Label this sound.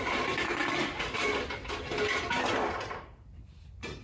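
metal scraping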